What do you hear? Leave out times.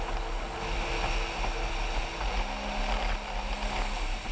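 Jet ski engine running hard, its pitch rising and falling repeatedly as the throttle is worked, over a constant rush of wind and water against the craft.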